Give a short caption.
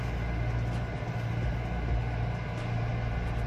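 Kubota DC-70 Plus combine harvester's diesel engine and machinery running steadily.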